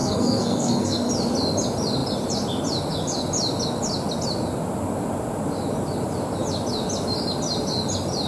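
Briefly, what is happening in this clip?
Japanese white-eye singing.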